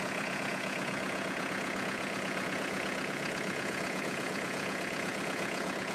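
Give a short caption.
Citroën Evasion 1.9 TD DHX four-cylinder turbodiesel engine idling.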